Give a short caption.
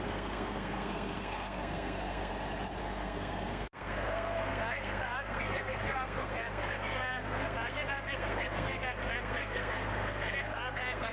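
Tractor-driven wheat thresher running, a steady mechanical drone with a constant low hum.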